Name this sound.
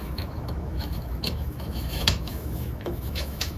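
curtain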